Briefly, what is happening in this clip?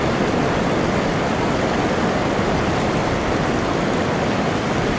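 Shallow creek running over beach cobbles, a steady watery rush, with ocean surf behind it.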